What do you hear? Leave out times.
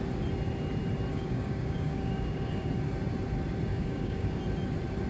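Steady mechanical hum of a Mori Seiki SL603C CNC turning center powered up while its turret is jogged slowly along the Z and X axes.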